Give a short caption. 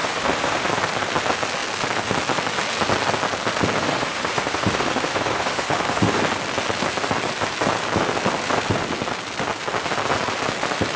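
Long hanging strings of Chinese firecrackers going off in one continuous, dense crackle of rapid small bangs that never lets up.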